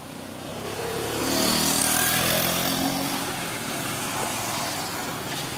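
A motor vehicle passing by, its engine sound swelling about a second in and then slowly fading.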